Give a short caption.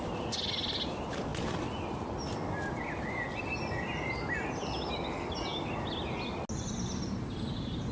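Small songbirds chirping and singing in many short, overlapping phrases.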